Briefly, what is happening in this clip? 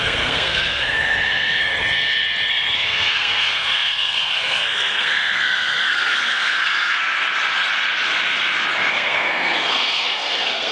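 Radio-controlled Messerschmitt Me 262 model jet flying a display, its twin turbine engines giving a steady high whine over a rushing noise.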